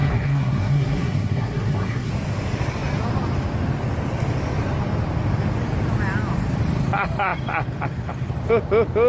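Pickup truck engine running, a steady low rumble that fades somewhat as the truck pulls away. Near the end, children's voices call out and laugh.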